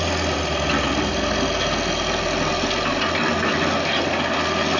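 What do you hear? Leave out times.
John Deere tractor running while it pulls a wide wheeled implement over stony ground, with a steady mechanical clatter and rattle.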